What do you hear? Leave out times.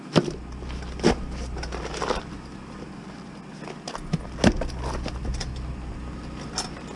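A vehicle driving, heard from inside: a low road rumble that rises and falls, with irregular clinks and knocks of loose things rattling.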